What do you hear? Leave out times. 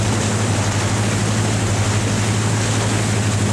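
A boat's engine running with a steady low hum, over a constant rush of wind and water. The hum's tone changes abruptly a few times.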